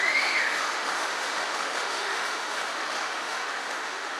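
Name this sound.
audience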